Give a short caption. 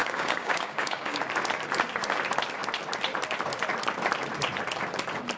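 Audience applauding, with a few claps close by standing out.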